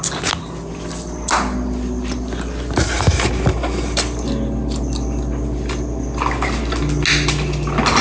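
Scattered clicks and knocks of things being handled at close range, the sharpest knock near the end, over a steady low hum.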